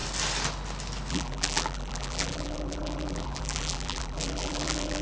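Shredded potatoes frying in a pan under slices of melting cheese, sizzling with irregular sharp crackles and pops. A low pitched tone comes and goes twice in the background.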